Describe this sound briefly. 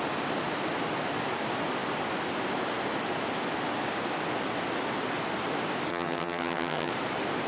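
Waterfall and the creek below it.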